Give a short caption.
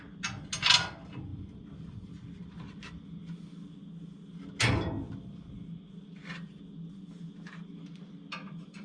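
Scattered metal clinks, knocks and rattles of a car's front bumper and nose assembly being held up against the front end while carriage bolts and washer nuts are started by hand.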